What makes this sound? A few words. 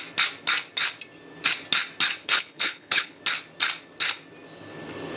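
hammer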